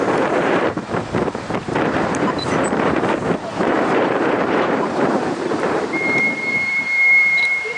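Steam locomotive 241P17, a 4-8-2 Mountain, working under steam with a loud, dense exhaust beat. About five and a half seconds in, a steady high whistle blast begins and holds for about two seconds.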